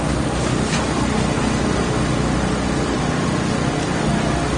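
Steady outdoor background noise with a heavy low rumble, and a single sharp click about a second in.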